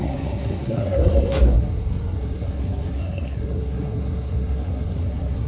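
A diesel railcar's two-tone door chime sounds twice, ending with the hiss and thump of the doors closing about one and a half seconds in; after that the engine runs with a steady low rumble.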